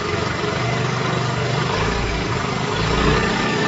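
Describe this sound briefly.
Honda CD70's small single-cylinder four-stroke engine idling, heard close up at the cylinder head with its timing chain freshly replaced.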